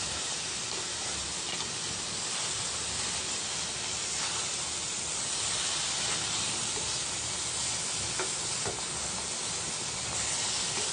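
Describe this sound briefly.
Chopped vegetables and butter sizzling in an aluminium pot: a steady hiss that slowly grows louder, with a few faint pops.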